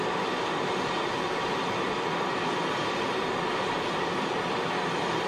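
Propane soldering torch burning with a steady rushing hiss, its flame held on aluminium plates to heat them up to brazing temperature.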